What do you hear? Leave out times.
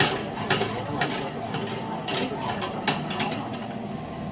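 A tableside crêpe pan on a blue-flamed burner being worked.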